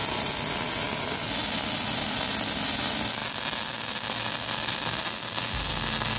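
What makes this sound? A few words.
MIG welder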